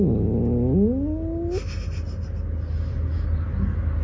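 A cat's threat yowl: one drawn-out low moan, about two seconds long, that dips in pitch and then rises, over a steady low hum.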